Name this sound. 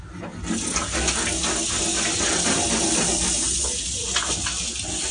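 porcupine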